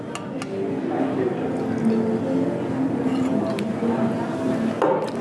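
Fresh lime juice poured from a stainless steel shaker tin into a glass shot glass: a thin, steady trickle lasting about four seconds, with a couple of light clicks near the start and a single knock near the end.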